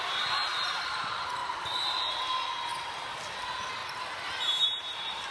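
Indoor volleyball game: the ball thudding off hands and floor, sneakers squeaking on the court, and voices around the gym.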